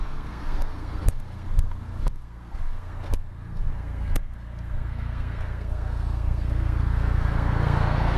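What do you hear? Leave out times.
Outdoor road noise.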